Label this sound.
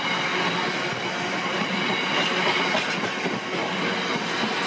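freight train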